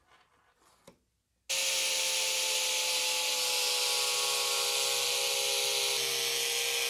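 DeWalt angle grinder running with a thin cut-off wheel, cutting a clear acrylic (plexiglass) sheet: a loud steady whine that starts abruptly about one and a half seconds in and sags slightly in pitch about four seconds in, as under load. Before it, faint rubbing and a small tap as the sheet is marked with a square.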